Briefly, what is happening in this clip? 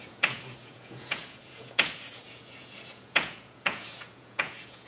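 Chalk writing on a blackboard.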